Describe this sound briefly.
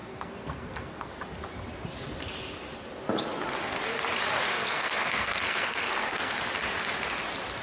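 Table tennis rally.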